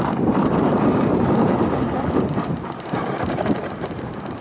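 Dog sled running over a packed-snow trail: a steady rough hiss and rumble from the runners, with one dog bark right at the start.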